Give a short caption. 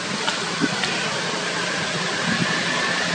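Steady outdoor background hiss.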